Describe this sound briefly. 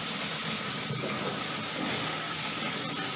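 Coconut shell and wood bark grinding machine running, a steady rushing mechanical noise with a few faint sharp clicks.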